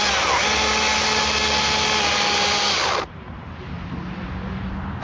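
Two-stroke chainsaw running at full throttle as it cuts into a dead fir trunk. About three seconds in it drops back to idle, then revs up again near the end.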